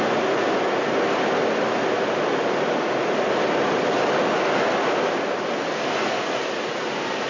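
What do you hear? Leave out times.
Toyota 4Runner engine started with the hood open.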